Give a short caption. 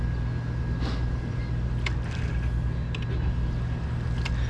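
Steady low mechanical hum of a docked yacht's onboard machinery running, with a faint steady whine above it. A few light clicks and knocks come from dock lines being handled on the swim platform.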